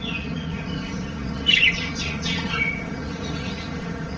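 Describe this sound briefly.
Budgerigars chirping in short, scattered calls, answering neighbouring parrots. A steady low hum runs underneath.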